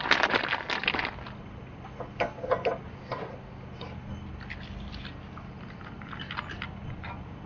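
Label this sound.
plastic bag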